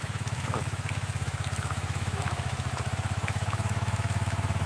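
Motorcycle engine running at steady low revs with a fast even pulse, carrying two riders on a dirt forest track; the rider says the bike feels heavy. Faint scattered ticks sound over it.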